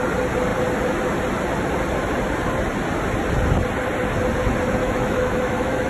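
Belanger SpinLite tunnel car wash running: a steady rush of water spray and machinery, with a steady mid-pitched hum underneath.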